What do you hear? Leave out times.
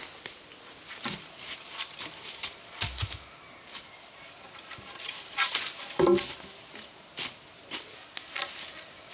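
Wooden stakes being knocked into packed earth.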